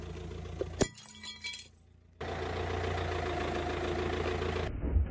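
Car engine running steadily as the car creeps forward. About a second in, a sharp crack and about a second of crackling, the sound of something brittle breaking under a tyre. Near the end there are low dull thumps as the tyre presses onto a ceramic bowl.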